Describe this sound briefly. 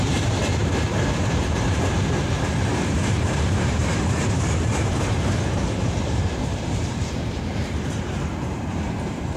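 Freight train wagons rolling past, their wheels clattering over the rail joints.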